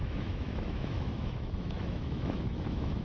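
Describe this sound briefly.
Steady, loud wind rush and buffeting on a GoPro microphone carried on a galloping horse, mostly a low rumble.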